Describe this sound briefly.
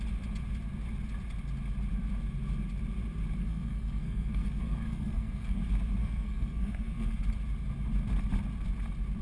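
A car's engine running steadily as heard from inside the cabin while driving, a low rumble.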